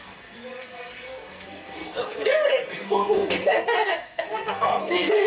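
A woman's voice chuckling and vocalizing without clear words, starting about two seconds in after a quieter stretch.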